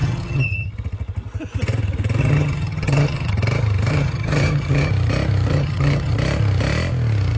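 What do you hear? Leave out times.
Honda CG125's air-cooled single-cylinder four-stroke engine running at idle, heard close to the exhaust muffler.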